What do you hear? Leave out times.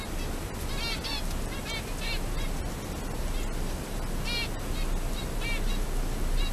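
Guinea pigs squeaking in short, high calls, singly and in quick little runs, while they feed on vegetables, with soft clicks of chewing between the calls.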